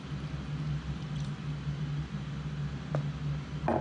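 A steady low hum, then a sharp knock near the end as a glass Pyrex measuring cup is set down on the counter after pouring.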